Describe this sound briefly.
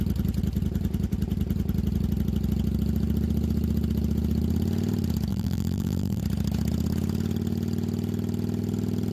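1995 Kawasaki Vulcan 750 liquid-cooled V-twin running at a steady low speed under way.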